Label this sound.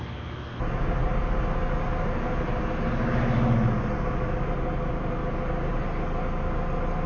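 machine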